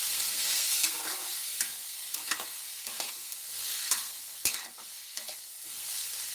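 Potato cubes, onion and tomato sizzling in oil in a metal kadai while a metal spatula stirs and scrapes them around the pan, with scattered clinks of the spatula against the pan and one sharp knock about four and a half seconds in.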